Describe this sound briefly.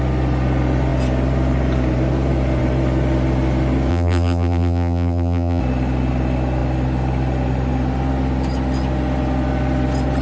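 Small loader tractor's engine running steadily while the front loader carries a stack of big square hay bales on a bale spear, with a few light clicks and rattles scattered through.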